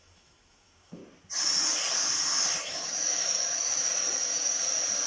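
Perfume spray hissing in one long continuous spray that starts suddenly about one and a half seconds in.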